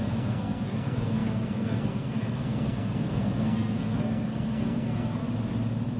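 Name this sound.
tractor engine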